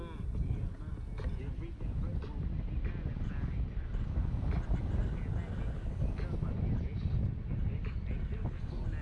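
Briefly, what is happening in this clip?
Wind rushing over the microphone of a camera on a paraglider in flight: a steady loud rumble, heaviest in the lows, with a few short knocks.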